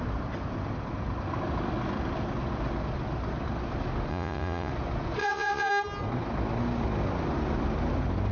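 Scania truck's diesel engine running as the tractor unit drives past. About five seconds in there is a quick run of short truck-horn blasts. After that the engine note wavers and rises as it pulls away.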